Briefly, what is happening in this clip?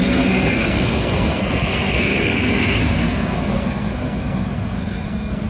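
EN57 electric multiple unit running by on the line.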